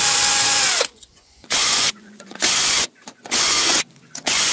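Cordless drill-driver backing out the mounting screws of a VCR's tape carriage: one steady run of the motor that stops about a second in, then four short bursts of about half a second each.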